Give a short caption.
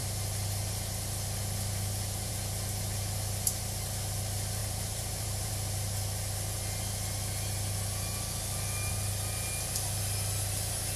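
Washing machine running: a steady, unbroken low hum over an even whirring hiss.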